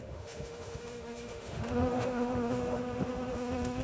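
A bee buzzing in close-up at the flower, a steady drone that rises slightly in pitch and gets louder about halfway through.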